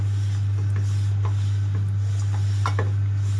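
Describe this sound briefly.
Hands mixing crumbly dough in a stainless steel bowl, with a few sharp metal clinks against the bowl, over a steady low hum.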